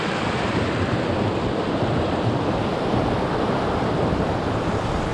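Mountain stream rushing steadily down a rocky cascade, heard close up.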